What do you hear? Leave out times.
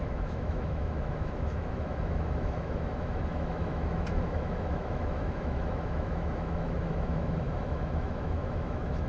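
Boeing 737-800 flight-deck noise while taxiing: a steady rumble from the CFM56 engines at idle and the airframe rolling over the taxiway.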